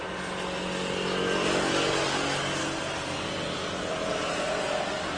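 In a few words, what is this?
engine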